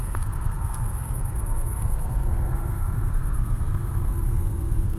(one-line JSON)
{"title": "Kerpen-Buir, Deutschland - walk on A4 motorway", "date": "2013-08-27 20:20:00", "description": "short walk on the new A4 motorway, which will be shifted south soon because of the extension of the Hambach lignite opencast mine. a heavy duty train is passing nearby, behind an earth wall. the coal train line seems already functional.\n(Sony PCM D50, DPA4060)", "latitude": "50.87", "longitude": "6.59", "altitude": "98", "timezone": "Europe/Berlin"}